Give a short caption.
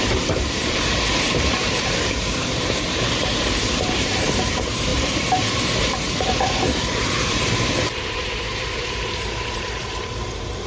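Pig's trotters sizzling as they fry in an aluminium pot, stirred with a wooden spatula that scrapes and taps against the pot.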